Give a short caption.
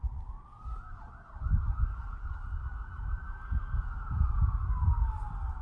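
Emergency vehicle siren wailing, its pitch rising and falling slowly several times.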